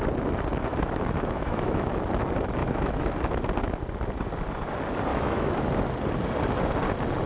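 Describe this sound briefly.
Wind rushing over the microphone of a camera riding along on a moving bicycle.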